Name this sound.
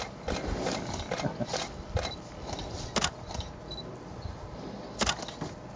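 clicks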